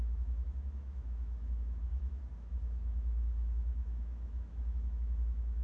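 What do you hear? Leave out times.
A steady deep rumble that swells and dips slightly, with little else heard above it.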